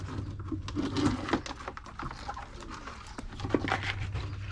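Crabs and giant freshwater prawns being handled and tipped out of a plastic basin onto concrete: scattered clicks, taps and rustling.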